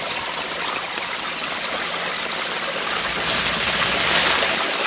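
Rainwater from a gutter downspout pipe pouring into a plastic sump basin: a steady splashing rush of water that swells louder about three and a half seconds in.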